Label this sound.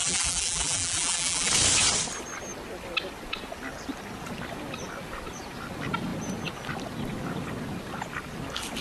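digging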